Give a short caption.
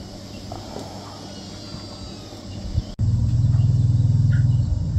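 Rural outdoor ambience.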